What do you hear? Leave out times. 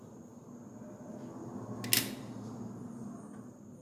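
Handling of painting supplies on a tabletop while mixing paint.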